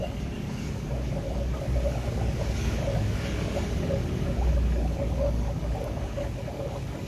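Aquarium filter running: a steady low pump hum with water flowing and bubbling.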